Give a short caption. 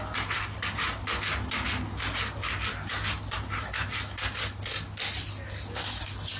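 Scissors cutting a long strip from a sheet of A4 printer paper.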